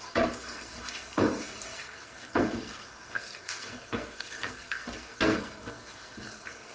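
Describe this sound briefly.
Washing up a frying pan by hand in a stainless-steel sink: water splashing and sloshing as it is scrubbed with a sponge.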